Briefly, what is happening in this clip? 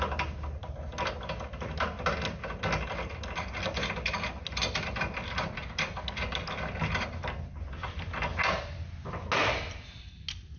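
Small metal clicks and rattles of a lock washer and steel nut being threaded onto a hitch pivot bolt and run down with a deep-well socket and extension turned by hand.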